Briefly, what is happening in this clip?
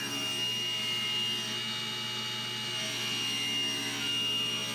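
A few knocks of a wooden board being handled on a workbench.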